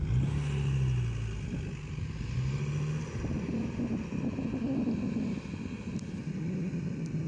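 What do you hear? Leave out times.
Four-wheel-drive engines revving under heavy load as they climb soft sand.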